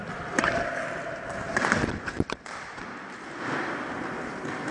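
Floor hockey play on a hardwood gym floor: scattered sharp clacks of plastic sticks and ball striking the floor, with two knocks close together about two and a half seconds in. A steady rushing noise comes in over the last second or so.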